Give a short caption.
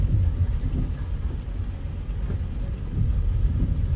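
A car driving on a rain-soaked road, heard from inside the cabin: a steady low rumble of engine and tyres on the wet surface.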